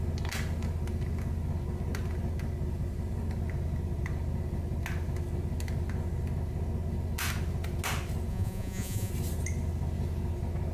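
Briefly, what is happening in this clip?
Light clicks and taps of fingers handling a perfume bottle and its cap.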